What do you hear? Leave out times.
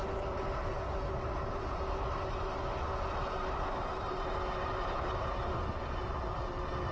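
Wind buffeting the microphone on a moving Super73 electric bike, over a steady whine from its rear hub motor.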